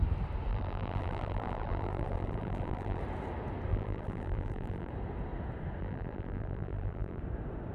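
Four Honeywell LF507 turbofan engines of an Avro RJ100 airliner at takeoff power as it climbs out: loud, steady jet noise with a deep rumble underneath, slowly fading as the aircraft moves away.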